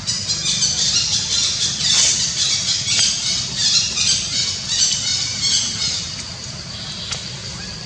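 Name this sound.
monkey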